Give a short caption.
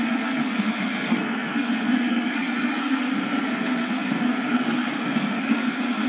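Steady, muffled rush of river rapids around a kayak.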